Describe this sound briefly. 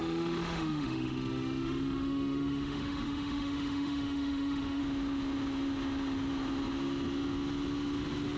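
Brixton BX5 motorcycle engine running steadily under way, over a constant rush of wind and road noise.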